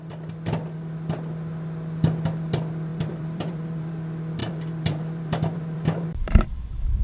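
Popcorn popping: about fifteen sharp pops at irregular intervals over a steady low hum. Near the end the hum cuts off and a low rumble takes over.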